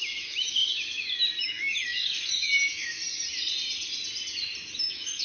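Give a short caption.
A dense chorus of birds chirping and singing, with rapid high trills repeating throughout.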